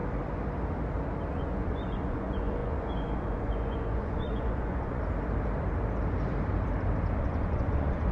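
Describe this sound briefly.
EMD SD60E diesel locomotives at the head of a loaded coal train working under power as they approach, a steady rumble with a faint hum that slowly grows louder.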